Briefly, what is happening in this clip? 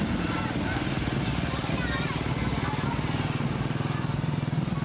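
A small motorcycle-type engine running steadily, pulling a procession float, under the overlapping chatter and calls of children's voices.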